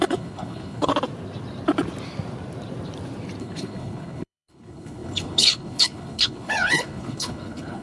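Baby monkey calling: a few short calls, then after a sudden break a string of thin, high squeaks that waver up and down in pitch.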